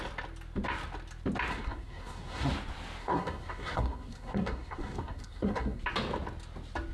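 Hydraulic floor jack being pumped to raise the engine, giving a string of short clicks and knocks a little more than once a second.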